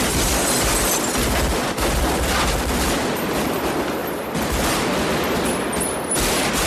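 Sustained automatic assault-rifle fire: rapid, overlapping bursts of gunshots, loud and continuous, with heavy low booms among them.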